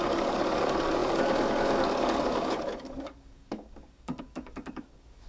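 Bernina 770 QE sewing machine running at a steady speed, stitching a quarter-inch seam, then stopping a little past halfway. A few light clicks follow.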